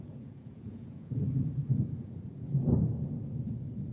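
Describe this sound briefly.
Rolling thunder: several deep rumbles that swell and fade one after another.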